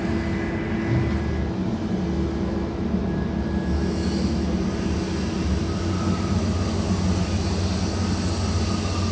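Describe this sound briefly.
Steady drone of a harbour crane's engine and hydraulics working a clamshell grab over a ship's hold, with a low hum throughout.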